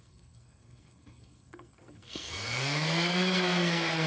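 Electric random orbital sander with 120-grit paper switched on about halfway in. Its motor whine rises quickly in pitch, then settles into a steady run with a loud hiss.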